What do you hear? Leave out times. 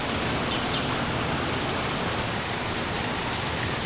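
Creek water flowing over rocks as a steady rushing noise.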